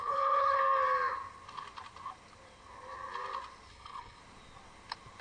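Wild boar giving one long squeal that falls slightly in pitch over about a second and a half while a tiger bites it, then fainter short cries and a single sharp click near the end.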